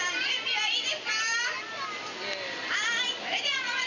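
Speech: an MC talking into a hand microphone, with children's voices around, including a brief high-pitched call about one and a half seconds in.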